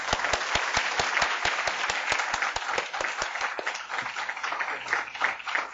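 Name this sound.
audience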